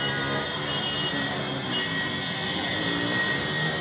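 Many motorcycle engines running and revving together in slow, dense traffic, with steady high tones held above them.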